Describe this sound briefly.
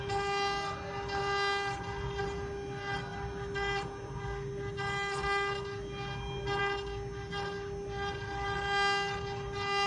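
CNC router spindle whining at a steady high pitch as its ball-nose bit carves a relief into a wood panel, with higher tones and cutting noise that swell and fade as the head moves across the work.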